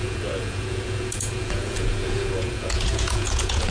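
Computer keyboard typing: a few scattered key clicks, then a quick run of keystrokes in the last second, over a steady low hum.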